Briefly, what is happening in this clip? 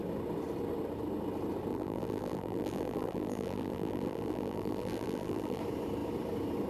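Mercedes-Benz Citaro city bus's rear-mounted diesel engine idling steadily while the bus stands still.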